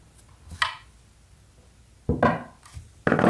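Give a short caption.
Skateboard deck being handled and set down on a table: a series of short wooden knocks and thuds with quiet between.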